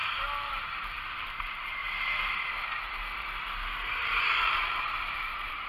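Steady rush of wind over the microphone of a camera on a moving road bike, mixed with tyre noise on the tarmac, swelling briefly about four and a half seconds in.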